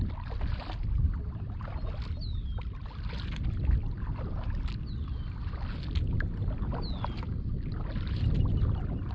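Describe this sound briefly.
Kayak being paddled: paddle blades dipping and water splashing and dripping in a steady rhythm over a low rumble.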